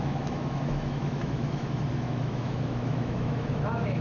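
Steady low hum of a grocery store's refrigerated produce display cases, with even background store noise.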